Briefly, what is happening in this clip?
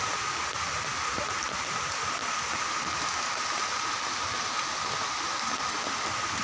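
Steady rain falling, with many scattered sharp drop ticks and a thin steady high tone running under it.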